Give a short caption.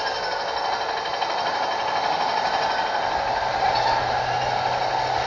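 Steady outdoor background noise, a hum and hiss growing slowly louder.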